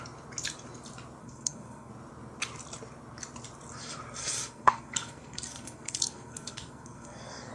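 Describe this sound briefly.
Close-up chewing and mouth sounds of someone eating a spicy cup-rice dish, with many small clicks and taps of wooden chopsticks against a paper cup. A steady low hum runs underneath.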